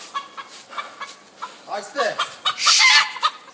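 Rooster clucking in short, repeated notes, with a louder, harsh call about two and a half seconds in.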